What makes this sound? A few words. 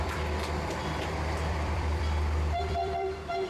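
train horn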